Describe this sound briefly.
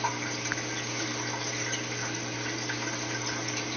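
Aquarium filter and pump running: steady trickling water over a constant low hum.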